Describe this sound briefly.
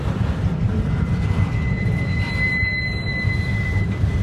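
Freight train's hopper cars rolling past, a steady low rumble of steel wheels on rail.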